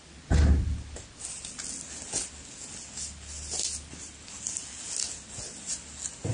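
A soft thump about half a second in, then faint rustling and light ticks as linen in a wooden embroidery hoop is handled and a needle and thread are drawn through it.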